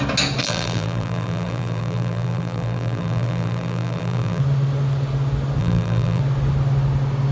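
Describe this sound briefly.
A plastic fuel jug is set into a sheet-steel rack and a steel locking bar is fitted across its handle: a few knocks.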